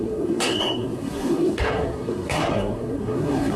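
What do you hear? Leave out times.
Lift car in motion.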